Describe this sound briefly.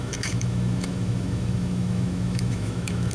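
A short hook and tension wrench picking a Brooks brass pin-tumbler padlock that has security pins: about a dozen small, irregular metallic clicks and ticks as the pins are worked.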